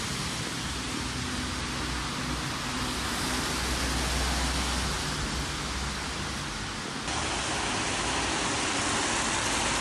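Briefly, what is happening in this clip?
Steady street and traffic noise.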